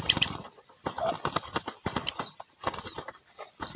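Spotted dove's wings flapping in repeated bursts of rapid fluttering strokes, with short pauses between them.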